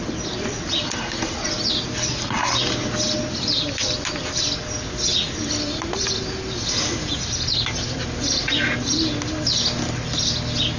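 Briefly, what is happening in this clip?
Small birds chirping faintly and repeatedly in the background.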